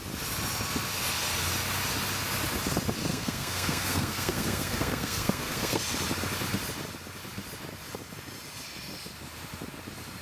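Motorboat engine running at speed with water and wind rushing past the hull: a steady loud drone and rushing noise that drops in level about seven seconds in.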